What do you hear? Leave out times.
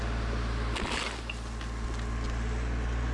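Chainsaw idling steadily.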